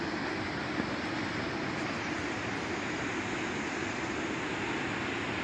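Kegon Falls pouring into its partly frozen basin: a steady, unbroken rush of falling water. The winter flow is low.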